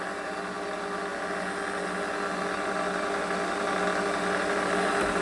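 Steady electric motor hum, one low drone with its overtones, slowly getting a little louder, with a soft low bump near the end.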